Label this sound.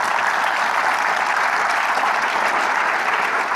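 audience applause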